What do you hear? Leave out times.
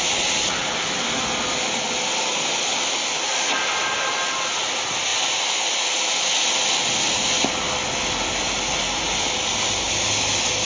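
An 18 mm black smoke bomb burning, with a steady hiss of smoke jetting out.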